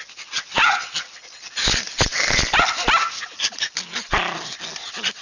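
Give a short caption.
Shetland sheepdog and her puppies at play, giving short high yips and whimpers in scattered clusters. Many sharp knocks and bumps sound close to the microphone.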